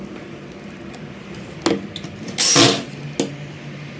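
Cordless drill running in one short burst of about a third of a second, about two-thirds of the way in, driving a screw through a metal bracket into a cabinet panel. A few small handling clicks come before and after it.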